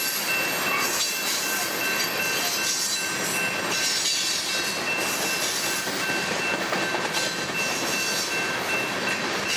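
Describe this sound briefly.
Covered hopper cars of a freight train rolling past on steel rails: a steady rush of wheel and rail noise with faint recurring clacks, and a thin, steady high-pitched wheel squeal held over it.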